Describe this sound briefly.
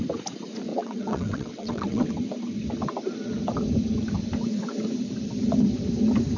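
Small waves lapping and slapping against a fishing boat's hull in many quick little splashes, over a steady low hum, with gusts of wind rumbling on the microphone.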